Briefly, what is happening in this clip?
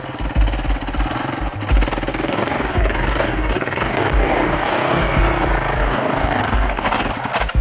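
Enduro dirt bike engine revving under load on a steep rocky climb, its note rising and falling with the throttle.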